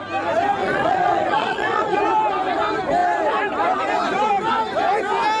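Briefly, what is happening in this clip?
A dense crowd of many people talking over one another at once.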